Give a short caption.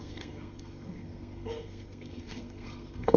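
Raw chicken being pulled apart by hand on a steel tray, with scattered clicks and knocks of the meat and a kitchen knife against the metal.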